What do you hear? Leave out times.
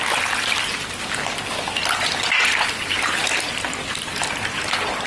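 Liquid sloshing and splashing in a large stainless steel basin as gloved hands stir chopped green onions and young radish greens through it, in irregular bursts.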